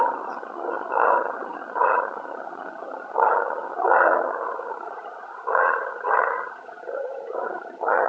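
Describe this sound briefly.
Shelter dogs in the kennels barking over and over, in short barks that come in quick clusters.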